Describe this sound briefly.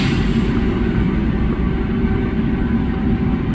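Engine cooling fan of an articulated Mercedes-Benz Conecto bus howling with a steady multi-tone whine over the engine's rumble, fading as the bus drives away. The fan is running hard all the time, which the owner puts down to a cooling-system problem.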